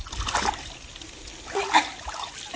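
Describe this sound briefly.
Shallow muddy pond water splashing as a person wades through it.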